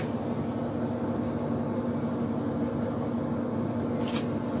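A steady low hum, with two brief crunches, one just after the start and one about four seconds in, from a cat chewing dry kibble.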